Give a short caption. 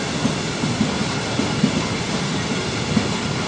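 Freight train of car-carrier wagons loaded with vans rolling steadily past.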